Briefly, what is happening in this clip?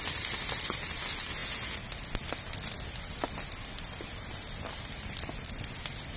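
Wood campfire crackling and popping under a pot of meat simmering in liquid.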